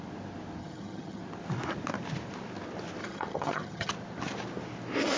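Paper rustling and small clicks and knocks as a picture book is handled and its page turned, with a louder rustle near the end.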